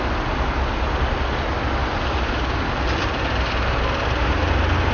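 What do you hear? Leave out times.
CFR class 62 (LDE) diesel-electric locomotive moving slowly during a shunting move.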